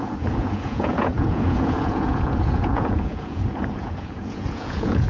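Strong wind buffeting the microphone on a small open boat in rough weather, a steady rumbling rush, with a few brief knocks about a second, three seconds and five seconds in.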